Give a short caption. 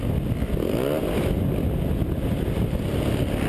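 Motocross bike engine heard on board, revving up hard and dropping back over and over as the rider accelerates out of corners and shifts.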